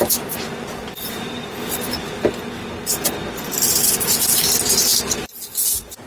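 Scissors cutting thin plastic lamination film, faint: a few soft snips, then a longer stretch of film rustling about four to five seconds in.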